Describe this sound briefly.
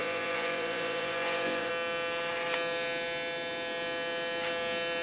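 Electric hair clipper running with a steady buzz as it cuts hair held against a comb, with a few faint brief rasps as the blade bites.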